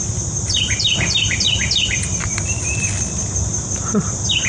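A songbird singing a run of clear, downward-slurred whistled notes, about two or three a second, over a steady high drone of insects. A second run of notes comes near the end, and a short low sound about four seconds in.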